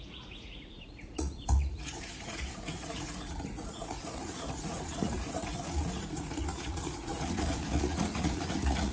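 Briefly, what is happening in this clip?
Egg yolks and sugar being beaten together in a bowl.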